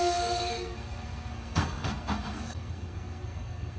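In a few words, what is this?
train horn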